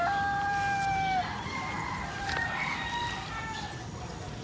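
Rooster crowing: the long drawn-out last note of a crow trails off about one and a half seconds in, followed by fainter crowing.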